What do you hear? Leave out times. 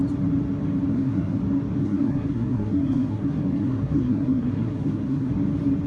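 Steady low rumble inside the cabin of a Boeing 777-200 rolling along the ground after landing, with a steady engine hum.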